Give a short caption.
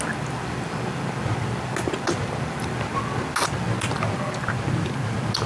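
Wet mouth sounds of someone eating an ice pop: a handful of short, sharp lip smacks and tongue clicks at irregular intervals over a low steady hum.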